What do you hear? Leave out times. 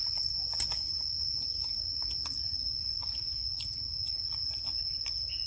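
Steady high-pitched drone of insects, with a few faint clicks over a low background rumble.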